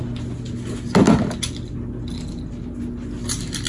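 Hollow plastic duck decoys being handled: a sharp double knock about a second in, then light clicks and rattles near the end, over a steady low hum.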